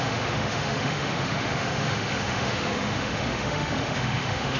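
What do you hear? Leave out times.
Steady low rumble of street background noise, like traffic.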